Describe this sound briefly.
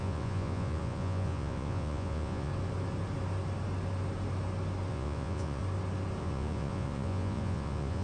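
Cessna 208B Caravan's PT6A turboprop engine and propeller running, a steady loud drone with a deep even hum.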